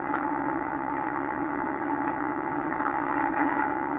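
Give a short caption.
Steady hum in a stationary race car's cabin, with a few light clicks and knocks scattered through it.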